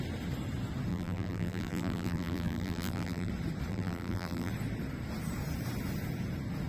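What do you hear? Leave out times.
Freight train of covered hopper wagons passing close by: a steady, loud rumble of steel wheels on the rails, with a few faint clicks.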